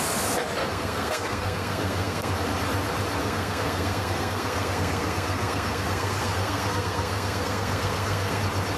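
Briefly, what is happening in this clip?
Meitetsu 9500 series electric train pulling into a station: its motors whine.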